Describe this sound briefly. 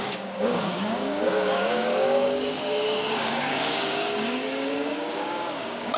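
Rubber coolant hose squeaking as it is twisted and worked off its pipe on a military truck's diesel engine: a string of wavering squeals that rise and fall.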